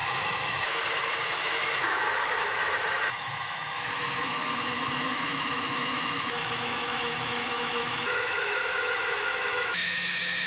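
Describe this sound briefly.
Belt grinder running with a steady whir and hum while a blackened steel knife blade is ground against its belt.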